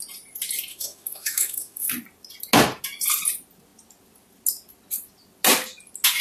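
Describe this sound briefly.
Water splashing and dripping in irregular bursts as a hand scoops sliced leeks out of a steel bowl of rinsing water and drops them into a plastic colander.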